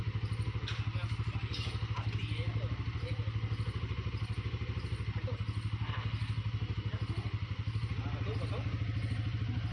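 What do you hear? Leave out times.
Bajaj Pulsar N160 motorcycle's single-cylinder engine idling steadily.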